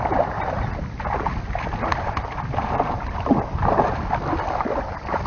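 Irregular splashing of water as a hooked fish thrashes at the surface near the boat. There is low wind rumble on the microphone.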